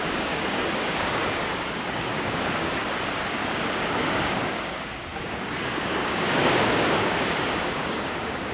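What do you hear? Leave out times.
Small sea waves breaking and washing up on the beach.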